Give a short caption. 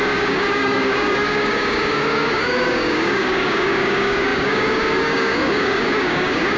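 Syma X5C-1 quadcopter's four small electric motors and propellers whining loudly, heard up close through its own onboard camera. The pitch wavers up and down as the throttle changes to hold and move the drone.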